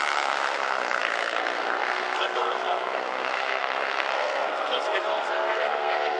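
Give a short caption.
Several dirt-track racing buggies' engines running at high revs together, their pitches overlapping and rising and falling as the cars accelerate and lift through the corners.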